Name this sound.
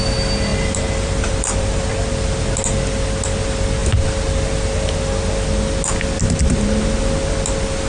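computer keyboard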